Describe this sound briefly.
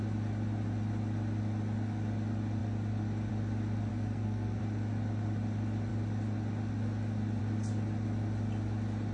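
Electric dog clippers running with a steady, even hum while a small dog is trimmed.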